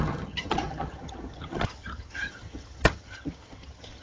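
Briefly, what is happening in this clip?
Domestic pigs grunting in short, irregular bursts as they move about the pen.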